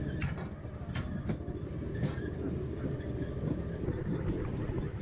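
Bamboo train (norry) running along the rails: a steady motor-and-wheel rumble, with sharp clacks at uneven intervals as the wheels cross the rail joints.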